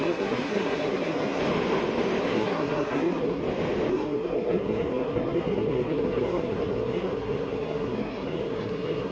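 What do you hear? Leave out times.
Madrid Metro Serie 2000A electric train pulling out of the station.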